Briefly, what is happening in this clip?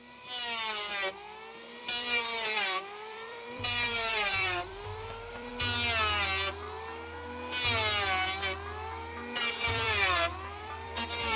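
Electric hand planer shaving the wooden planks of a boat hull in repeated passes. The motor's whine dips in pitch and recovers as the blade bites.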